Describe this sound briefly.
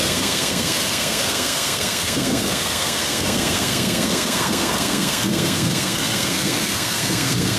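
Steady rain hissing throughout a thunderstorm.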